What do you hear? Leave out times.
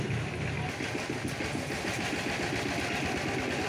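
Diesel tractor engine idling with a steady low rumble.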